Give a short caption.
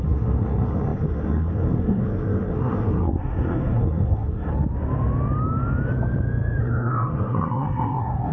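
An emergency vehicle's siren wailing.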